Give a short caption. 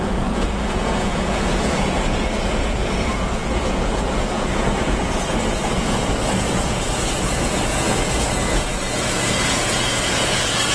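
Coach cabin noise at highway speed: a steady low drone of engine and road rumble.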